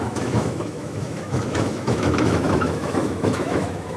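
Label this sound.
amusement ride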